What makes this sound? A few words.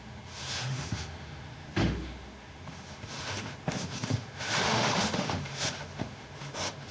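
dough handling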